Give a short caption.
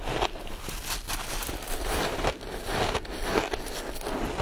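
Shaved ice being bitten and chewed.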